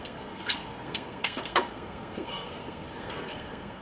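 A few faint, short clicks and light taps, bunched in the first half, over quiet room tone, like small objects being handled on a worktable.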